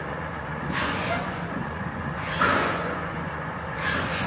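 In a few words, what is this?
truck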